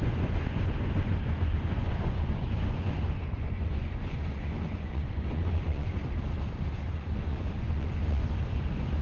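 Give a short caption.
Steady low wind rumble on the microphone mixed with road and running noise from a vehicle driving along at speed.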